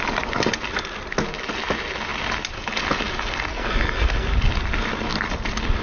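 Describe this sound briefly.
YT Capra mountain bike's tyres rolling slowly over loose gravel, a steady crunch with scattered sharp clicks of stones. The crunch and a low wind rumble on the microphone grow louder as the bike picks up speed.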